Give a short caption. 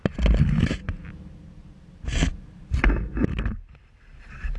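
Handling noise from the camera being moved on a metal balcony railing: irregular scraping and rubbing with heavy low rumbles and several sharp knocks.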